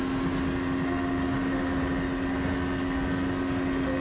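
Motorboat engine running at a steady pitch while the boat is underway, with a steady rushing noise underneath.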